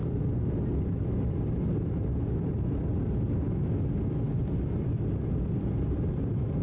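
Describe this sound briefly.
Steady low rumble of a jet airliner heard from inside the cabin as it rolls along a wet runway, engines and wheels together.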